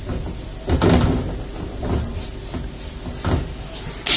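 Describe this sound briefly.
Dull thumps and knocks of piadina dough and kitchen things being handled on the kitchen table.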